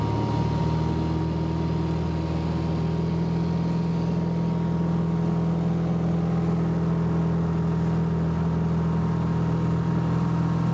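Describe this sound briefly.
Cabin drone of a Cessna 182 RG's six-cylinder engine and propeller in cruise flight, heard from inside the cabin.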